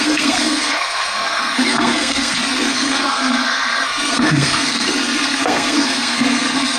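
Bathroom sink tap running steadily while cold water is splashed onto the face to rinse off after a shave, with a few short splashes over the flow.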